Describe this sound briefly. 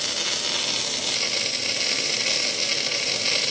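MIG welding arc laying a bead on a steel hydraulic cylinder barrel and flange, a steady crackling hiss.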